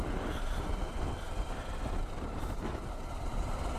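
Motorcycle engine running as the bike rides slowly along a rough lane and gently picks up speed, under a heavy, steady low rumble.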